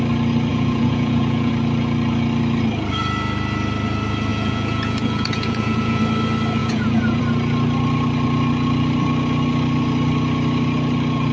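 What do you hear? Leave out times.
Generator engine fuelled on wood gas running steadily under the load of an electric log splitter, with the splitter's motor whine shifting pitch a couple of times as the ram works.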